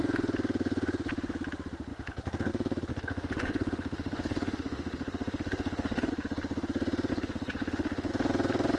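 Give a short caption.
Dual-sport motorcycle engine running at low trail speed on rough ground, its revs rising and dropping back several times as the throttle is worked.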